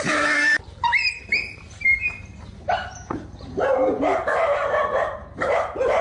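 Dog barking and yelping at a toy tiger swung toward it, with a few short high yelps that fall in pitch, then a quicker run of barks.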